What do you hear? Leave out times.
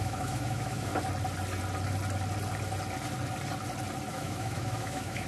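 Meat and potato curry bubbling in an aluminium pot on a gas stove, over a steady low hum.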